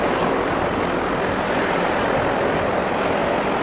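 Steady rushing noise of wind and choppy harbour water, even throughout, with no distinct engine note standing out.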